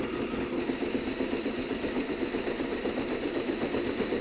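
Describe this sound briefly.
Sailrite sewing machine running steadily as it stitches a seam through layers of sailcloth.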